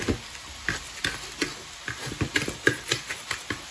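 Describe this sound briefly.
Zucchini strips being dredged in flour and pressed into breadcrumbs in glass bowls, with irregular taps, scrapes and a few sharp clinks of a metal fork and whisk against the glass.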